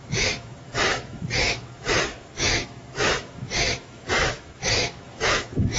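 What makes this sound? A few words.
breathing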